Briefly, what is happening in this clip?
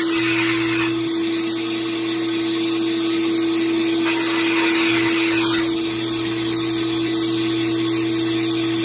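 Sandblast cabinet's blast gun hissing as abrasive media strips rust from small pressed-steel toy truck parts, swelling louder in several stretches as the spray is directed at the metal. A steady hum runs underneath.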